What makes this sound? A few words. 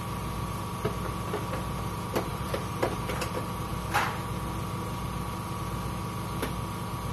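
air compressor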